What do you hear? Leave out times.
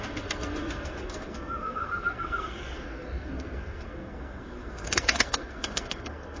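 Domestic pigeons cooing around the loft.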